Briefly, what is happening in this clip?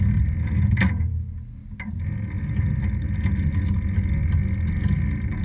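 Wind buffeting the microphone aboard a sailboat under sail.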